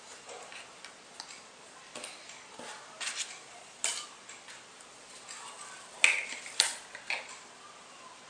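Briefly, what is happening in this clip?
Small cardboard boxes and a paper card being handled on a table: scattered light taps, clicks and rustles as a box lid comes off and its contents are lifted out.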